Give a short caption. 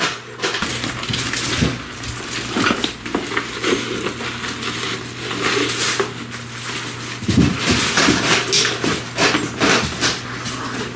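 Cats rummaging among paper gift bags and tissue paper and nosing into a bucket of catnip toys: irregular rustling, crinkling and light clattering.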